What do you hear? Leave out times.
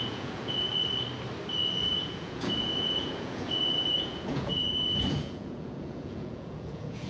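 Metro train's door-closing warning.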